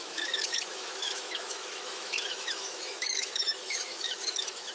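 Paper taco wrappers and a paper takeout bag crinkling and rustling in short, irregular bursts as they are handled and unwrapped, over a steady low hum.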